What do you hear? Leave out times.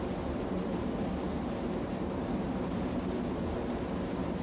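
Steady drone of a large ship's engine and machinery, a constant hum of several held pitches over an even rushing noise, with no change in its course.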